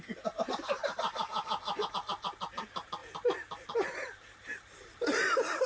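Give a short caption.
Several men laughing hard in a long run of rapid 'ha-ha' pulses.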